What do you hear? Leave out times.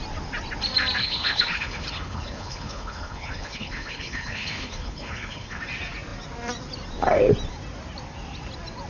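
Bush ambience.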